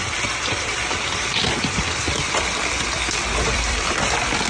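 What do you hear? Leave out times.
Mixed vegetables sizzling in a frying pan, a steady hiss.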